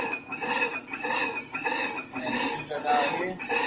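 Brake lathe's cutting bit turning down the inside of a brake drum: a metallic ringing scrape that swells and fades about every 0.6 s, once per turn of the drum. The cut bites unevenly because the drum is warped.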